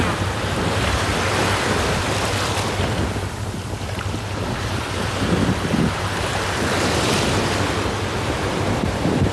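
Small waves washing up and draining back over a sandy beach, with wind buffeting the microphone.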